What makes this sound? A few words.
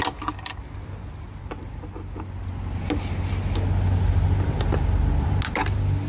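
screwdriver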